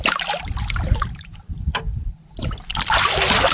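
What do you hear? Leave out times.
Lake water splashing as a catfish is grabbed by hand at the side of a boat.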